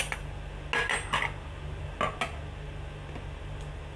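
Kitchen utensils and containers being handled: a handful of short sharp clinks and knocks, about seven in the first two and a half seconds, over a low steady hum.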